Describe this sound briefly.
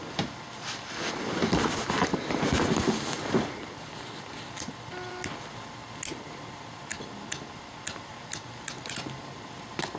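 Handling noise from plastic toy figures and a cardboard packaging card.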